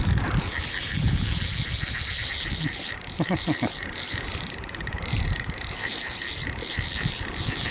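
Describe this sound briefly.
Fishing reel ratcheting as a hooked smallmouth bass is fought on a bent rod.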